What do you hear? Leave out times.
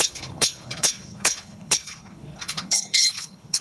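Metal hand tools clinking and tapping on a car's steering and suspension parts during underchassis repair work.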